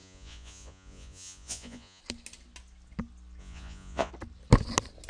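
Steady low electrical hum on the recording, with scattered small clicks. The hum stops with a louder click near the end.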